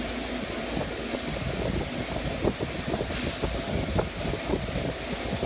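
Spindleless veneer peeling lathe running as it peels a pine log: a steady machine hum, with rapid irregular crackling and knocking from about half a second in until about four and a half seconds in.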